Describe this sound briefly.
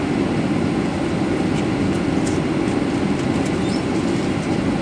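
Steady cabin noise inside a Boeing 737-300 on descent: the hum of its CFM56-3 turbofan engines and the rush of air along the fuselage, heard from a seat beside the engine.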